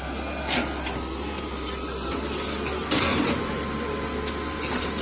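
Hand hoes and shovels chopping into hard earth, a few sharp strikes with the loudest about three seconds in, over the steady low running of a Caterpillar 320C excavator's diesel engine.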